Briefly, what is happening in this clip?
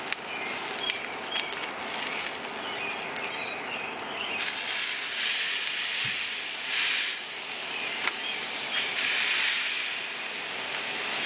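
Ribeye steak sizzling on the hot grate of a Weber charcoal kettle grill, with scattered clanks of the lid, a metal spatula and a grill press set on the meat.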